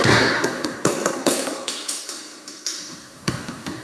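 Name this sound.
tap dancing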